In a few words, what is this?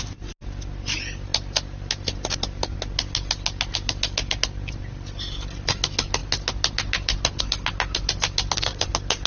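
hand tool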